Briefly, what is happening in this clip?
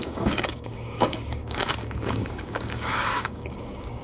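Foil trading-card pack wrappers crinkling and rustling as the packs are handled, with scattered sharp clicks and taps of cards on the table.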